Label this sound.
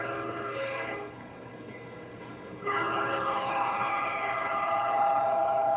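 train horn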